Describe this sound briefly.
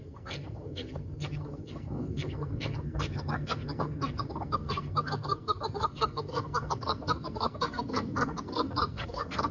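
Chukar partridges calling.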